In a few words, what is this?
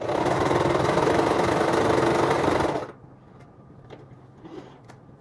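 sewing machine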